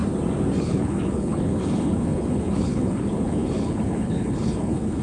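Outdoor ambience: a steady high insect drone over a low, even rumble, with short high chirps about once a second.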